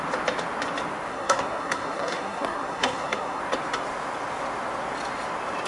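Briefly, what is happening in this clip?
Scattered light clicks and taps as a NeoPixel LED ring is handled and pressed against a turned wooden disc to test its fit, over a steady background hiss.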